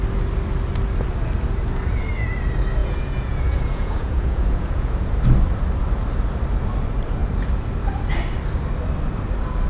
Poznan, Soobieskiego housing estate - eveing ambience
(binaural) evening summer ambience around huge appartment buidlings. cicadas drone togheter with air conditioners and fans. someone is having wild sex. parents putting their kids to sleep, kids protesting. here and there man talking to each other sitting on the bench and having a beer. fright train hauling a few hundred meters from here.